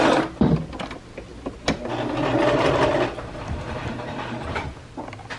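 Sewing machine stitching in two short runs of about a second each, with a couple of sharp clicks between them.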